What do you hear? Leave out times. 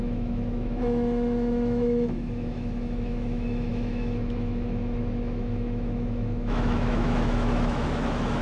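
Sawmill machinery running steadily.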